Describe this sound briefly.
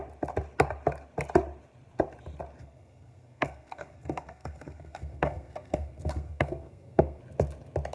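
Utensil stirring a foamy slime mixture in a plastic tub: quick, irregular knocks and taps against the plastic, with dull thumps.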